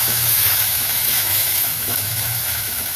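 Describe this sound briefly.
Chopped onion, tomato, green chillies and curry leaves sizzling in oil in a stainless steel pan, stirred with a steel spoon, with a few clinks of the spoon against the pan. The sizzle grows slowly quieter.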